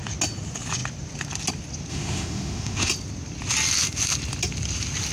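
Footsteps crunching on dry dirt and grass: a few scattered crackling steps and a short noisier shuffle near the middle, over a low wind rumble on the microphone.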